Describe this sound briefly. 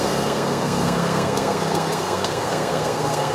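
Wok stir-frying: a metal spatula clinking against the wok a few times.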